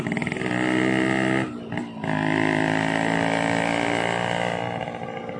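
Small motorcycle engine running under load, pulling steadily. It dips briefly about one and a half seconds in, as at a gear change, then pulls strongly again and eases off near the end.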